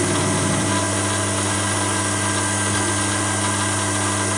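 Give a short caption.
Small metal lathe running with a tungsten carbide insert taking a quick cut on a brass bar.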